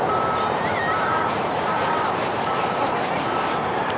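A vehicle's reversing alarm beeping steadily, a single tone about every 0.8 s, over constant outdoor background noise.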